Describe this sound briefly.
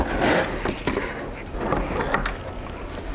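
A cardboard sleeve scraping and rustling as it is slid off a plastic tool case, with clicks and knocks as the case is unlatched and its lid opened.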